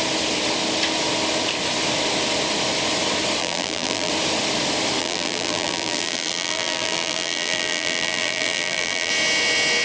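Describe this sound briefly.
Thickness planer with a Tersa-knife cutterhead running steadily.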